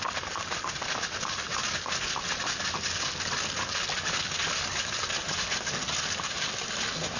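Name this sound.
cattle hooves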